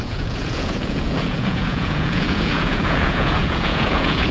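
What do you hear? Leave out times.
Sled runners scraping and rumbling over a packed-snow toboggan run at speed, with wind on the helmet or sled camera's microphone.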